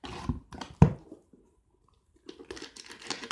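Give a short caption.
Packing tape on a cardboard box being slit with a utility knife and pulled.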